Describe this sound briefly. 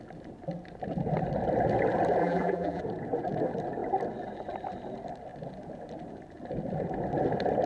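Scuba diver's regulator underwater.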